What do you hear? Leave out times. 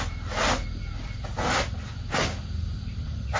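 Insects chirring in a fast, even pulse over a low background rumble.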